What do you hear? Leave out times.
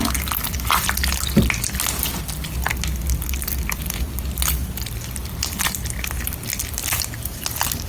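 Wet water slime and clay being squeezed and pulled between fingers, giving irregular sticky clicks and squelches with a few louder pops. The slime and clay are not mixing, so the mass keeps tearing and smearing apart.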